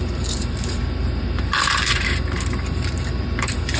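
A handful of small wooden game-marker discs dropped onto a hard surface, clattering together in one brief burst about two seconds in. A few light clicks follow near the end.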